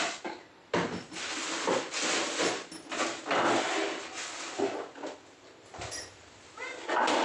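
Things being picked up and moved about on kitchen shelves: irregular knocks, scrapes and rustles, loudest about six and a half seconds in.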